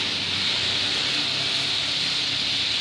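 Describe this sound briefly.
Steady rain hissing on a wet road, with the swish of tyres through standing water and the engines of motorcycles and cars passing.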